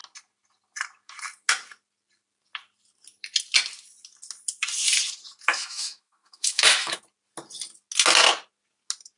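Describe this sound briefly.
Washi tape being pulled off its roll, torn and pressed onto paper planner pages: short, irregular rustles and tears with a few sharp taps.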